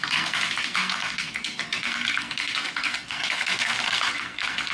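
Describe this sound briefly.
Typing on a computer keyboard: rapid runs of key clicks.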